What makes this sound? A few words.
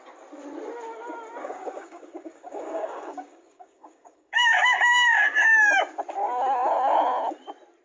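rooster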